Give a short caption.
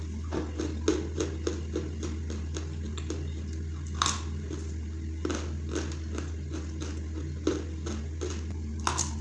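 Dry lumps of khadi clay being bitten and chewed: sharp, irregular crunches.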